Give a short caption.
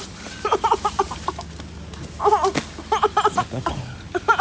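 A boy laughing hard, in repeated bursts of quick, high-pitched 'ha' sounds.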